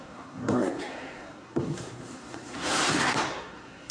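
A brief murmur of voice and a single sharp knock, then a rustle of cloth that swells and fades as a utility knife is drawn out from a pocket, ending in a sharp click.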